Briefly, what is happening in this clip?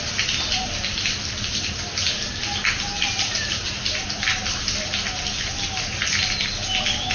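Monsoon rain falling steadily on trees and foliage, with scattered sharp drips. Birds call repeatedly over it, short warbling phrases and a few higher whistles.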